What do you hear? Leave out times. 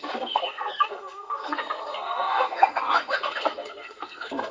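Frizzle and cochin bantam chickens clucking and calling.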